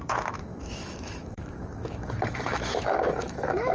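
Dry walnut shells cracking and crunching as they are broken apart: one sharp crack near the start, then a run of crackly crunching in the second half.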